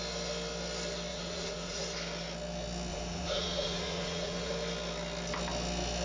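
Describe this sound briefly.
Bench grinder running with a wire wheel scrubbing rust off a pocket knife's steel springs and blade: a steady motor hum under a hiss that rises and falls as the part is pressed to the wheel.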